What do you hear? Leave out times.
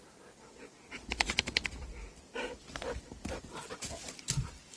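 Dogs vocalizing.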